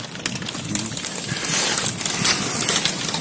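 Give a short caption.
A burning house crackling.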